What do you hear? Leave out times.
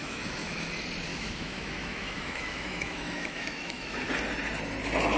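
A UD (Nissan Diesel) PK260 diesel tractor head pulling an empty skeletal container trailer drives up and passes close, with its engine running and its trailer rattling.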